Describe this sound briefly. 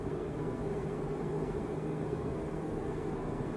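Steady engine drone and tyre and road noise heard inside a car cruising at motorway speed, with a constant low hum under the rumble.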